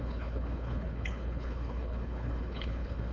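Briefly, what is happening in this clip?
A man chewing a mouthful of food with his mouth closed, faint small wet clicks scattered throughout, over a low steady hum.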